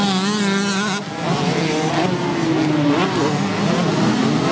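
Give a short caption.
Several two-stroke motocross bikes racing close by, their engines revving up and down and overlapping as the riders accelerate through corners and shift gears.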